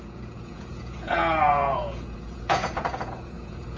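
A short wordless vocal sound that falls in pitch, then about a second later a sharp clack followed by a few lighter clicks.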